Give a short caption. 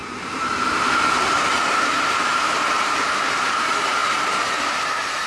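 JR 383 series electric multiple unit passing at speed.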